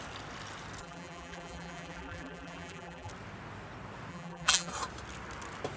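Steady low wind noise outdoors, and one sharp clink of camp cookware or utensils about four and a half seconds in, with a brief ring and a few faint light knocks after it.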